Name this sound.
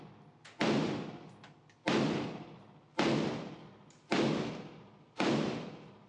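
pistol gunshots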